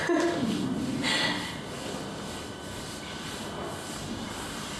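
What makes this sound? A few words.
laughter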